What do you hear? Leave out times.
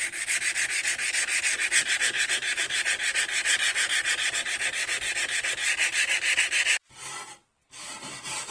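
Wet abrasive paper on a sanding block rubbed quickly back and forth over the painted metal of a post box, in long runs of rapid strokes.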